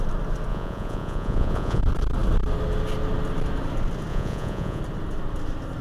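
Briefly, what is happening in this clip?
Mercedes-Benz Citaro C2 city bus's OM936 six-cylinder diesel idling steadily, heard from just behind its rear engine bay.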